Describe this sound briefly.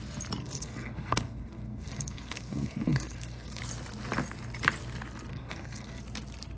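Loose pieces of jewelry clinking and jangling as they are handled and sorted, with irregular small metallic clicks scattered throughout.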